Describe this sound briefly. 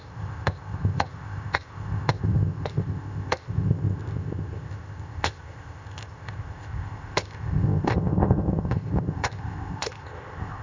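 A single axe hewing a split red oak board.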